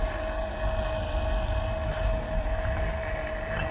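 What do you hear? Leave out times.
Small electric oil-extractor pump running steadily with a constant whine, sucking used black engine oil out of the diesel engine through a hose into a canister.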